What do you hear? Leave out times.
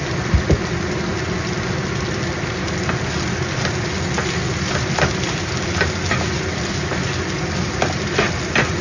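Fried rice with egg, shrimp and diced pork sizzling in a nonstick frying pan while it is stirred and turned with a plastic spatula. Irregular clicks and scrapes from the spatula against the pan are heard throughout the sizzle.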